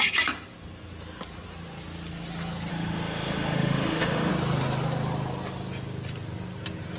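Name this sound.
engine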